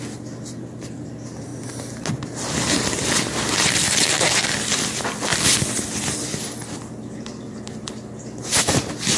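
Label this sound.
cat tunnel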